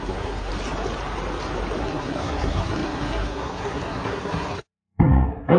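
A fountain water jet gushing and splashing in a steady rush as a dog bites at it. The rush cuts off suddenly about four and a half seconds in, and a short piano tune with separate struck notes starts near the end.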